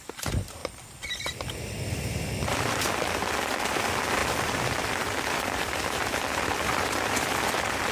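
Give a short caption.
A few light clicks and knocks of camp gear being handled.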